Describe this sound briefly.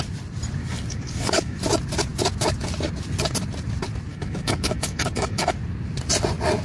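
Food-preparation handling noise: scattered sharp taps and clicks of utensils, some in quick runs, with a few short scrapes.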